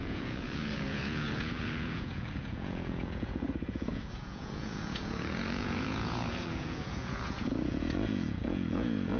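Motocross bike engines running close by at low revs with small throttle blips; from about seven seconds in they get louder and the revs rise and fall repeatedly.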